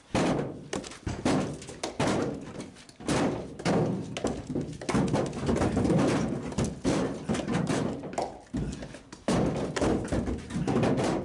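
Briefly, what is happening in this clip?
Split firewood being unloaded by hand from a pickup bed and tossed onto a woodpile.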